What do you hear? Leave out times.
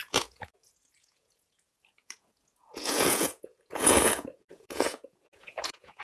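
Close-miked eating sounds.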